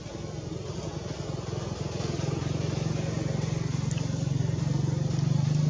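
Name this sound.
vehicle engine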